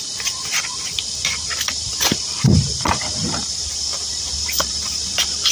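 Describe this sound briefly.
Tarot cards being shuffled and handled: irregular soft snaps and clicks of the cards.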